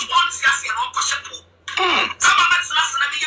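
Speech: a voice talking in quick bursts with short pauses, over a faint steady low hum.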